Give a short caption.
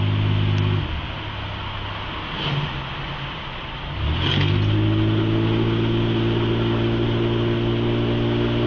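1997 Buick LeSabre Limited's 3.8-litre V6 heard from inside the cabin, pulling under throttle at a steady engine speed over steady road noise.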